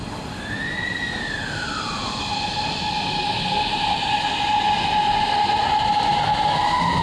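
Beijing Subway BDK03 train's CRRC Times IGBT VVVF traction inverter singing as the train pulls away and accelerates, under a rising rumble of wheels. About half a second in, one tone swoops up and then drops away quickly, while a steadier tone and higher notes grow louder.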